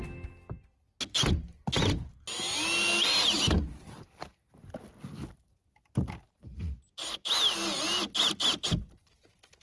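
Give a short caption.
Cordless drill driving screws into plywood siding panels.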